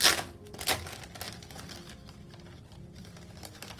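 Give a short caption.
Clear plastic planner covers crinkling and rustling as they are handled and slid against each other.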